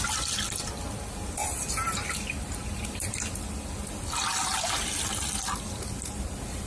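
Water poured from a steel bowl into an empty aluminium frying pan, splashing onto the pan's metal bottom. There are two pours, the second starting about four seconds in.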